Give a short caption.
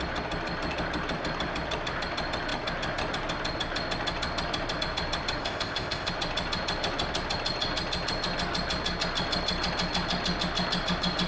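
Victor lathe running, turning down an electric motor shaft built up with Eutalloy bronze-nickel spray weld, with the tool cutting the weld deposit. A steady machine sound with a fast, even pulse and a high whine.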